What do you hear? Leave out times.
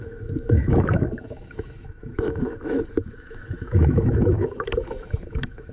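Scuba diver breathing through a regulator underwater.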